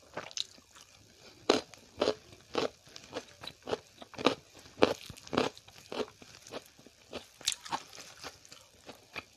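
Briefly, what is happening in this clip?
Close-miked chewing: wet mouth sounds and crisp crunching clicks as a mouthful of rice and leafy greens is eaten by hand.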